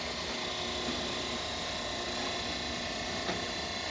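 Steady hum of running machinery and electrics in a parallel-rack refrigeration motor room, with a faint click about three and a half seconds in.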